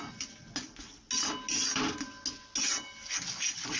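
Spatula scraping and stirring thick cooked pumpkin-leaf paste around a metal kadai, in irregular scraping strokes about two a second with a faint metallic ring. The salt has just been added and the paste is nearly done.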